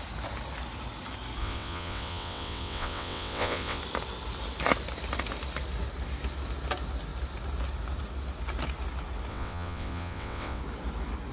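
Garden-scale model train running along its track: light clicking and rattling from the wheels and coaches, with a few sharper clicks about 3.5 and 4.5 seconds in, over a steady low rumble.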